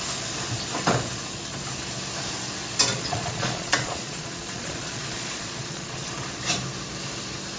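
Turkey burger patties sizzling in a hot frying pan, with a few short taps and scrapes of a spatula against the pan.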